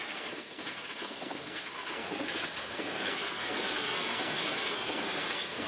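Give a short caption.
Mixed freight train cars rolling past on the rails: a steady rush of wheel-on-rail noise with faint, irregular clicks over the rail joints.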